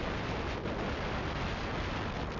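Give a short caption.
Wind buffeting the microphone of a pole-held camera as a skier goes fast downhill, mixed with the hiss of skis carving over packed snow. Loud and steady.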